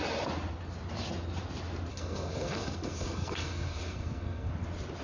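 A large flat-pack cardboard box being handled on a wooden floor, lifted and turned on its edge. Four short knocks and scuffs of cardboard come over a light rustle, with a steady low hum underneath.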